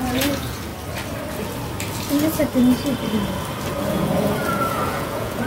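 Soft, intermittent voices with a few light clicks of metal utensils at the grill near the start, over a faint steady hiss.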